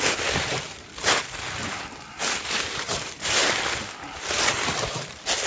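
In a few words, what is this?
footsteps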